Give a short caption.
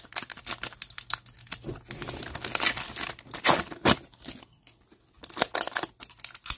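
Foil wrapper of an NBA Hoops trading card pack being torn open and crinkled by hand: irregular crackling rips.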